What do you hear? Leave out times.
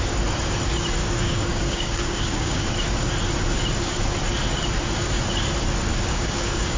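Steady microphone background noise: an even hiss with a constant low hum, and faint short high chirps coming now and then.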